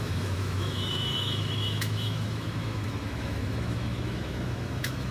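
Street traffic noise: a steady low rumble of passing vehicles, with a brief high tone about a second in and two sharp clicks, one about two seconds in and one near the end.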